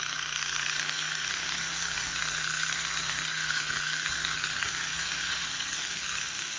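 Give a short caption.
Model Comber rotary steam engine running.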